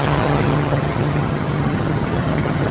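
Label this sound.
traffic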